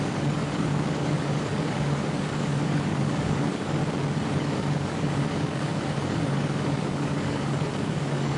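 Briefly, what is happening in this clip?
Prototype powerboat running steadily under way, its twin Scania 12-litre six-cylinder diesels giving an unchanging drone under a constant rushing noise.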